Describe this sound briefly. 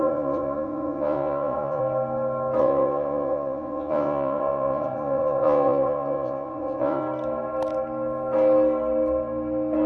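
The great church bell Augustin, the third-largest bell in the Czech Republic, swinging and tolling.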